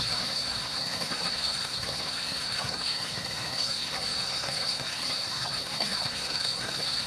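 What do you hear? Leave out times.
Night-time chorus of crickets: a steady high trill.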